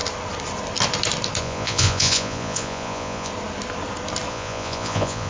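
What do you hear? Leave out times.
Lego bricks handled and pressed together, giving scattered small plastic clicks and snaps that come in clusters.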